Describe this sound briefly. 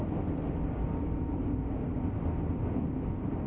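Running sound heard aboard a JR West 201 series chopper-controlled electric train, motor car MoHa 200-247: a steady rumble of wheels on rail under a motor hum whose tones come and go, with occasional rail-joint clicks.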